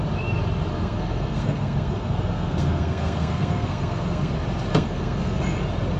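Steady low rumble of a bus engine running, with a single short click about five seconds in.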